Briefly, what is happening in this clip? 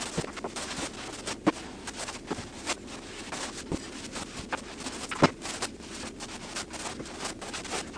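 Paintbrush scraping and swishing as primer is brushed onto a wall along the ceiling line.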